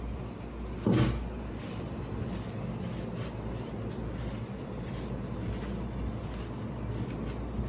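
One sharp knock about half a second in, then faint small taps and soft rubbing as a sand-filled cloth pompom presses a clay slab into a ceramic bowl mold, over a low steady hum.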